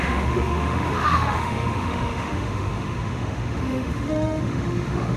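Double-deck electric suburban train moving along the platform with a steady low rumble, and a few brief steady tones about two-thirds of the way through.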